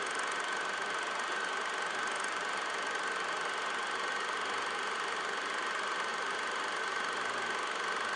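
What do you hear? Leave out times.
8mm film projector running.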